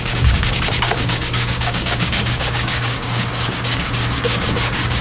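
Sponge loaded with leather dye rubbed briskly back and forth over a leather piece in block dyeing: a steady scrubbing of quick, evenly repeated strokes, over a low steady hum.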